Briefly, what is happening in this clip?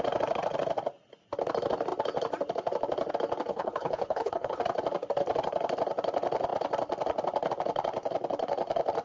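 Cut green mango slices being shaken in a bowl held shut with a stainless steel lid: a continuous fast rattling and tumbling.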